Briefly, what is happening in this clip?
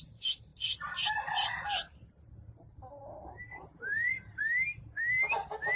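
Indian game rooster calling.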